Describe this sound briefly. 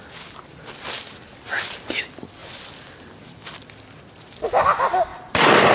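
Footsteps rustling through brush and grass.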